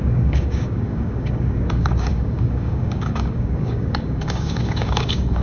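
Paperboard packaging of an Apple Watch band being handled: scattered light rustles and taps as the box is picked up and turned over, over a steady low hum.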